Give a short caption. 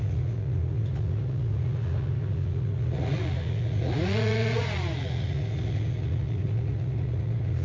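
An engine idling steadily close by.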